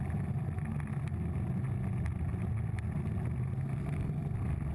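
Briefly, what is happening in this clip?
Quad roller skate wheels rolling over a smooth rink floor.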